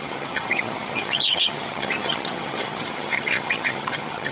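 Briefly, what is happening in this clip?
Hens dust-bathing in sand, giving short, scattered soft clucks and chirps.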